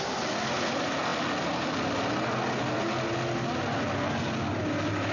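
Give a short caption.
A pack of IMCA Modified dirt-track race cars with V8 engines running hard in a continuous loud drone, the engine notes rising and falling as cars accelerate and pass.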